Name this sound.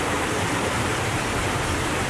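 rushing water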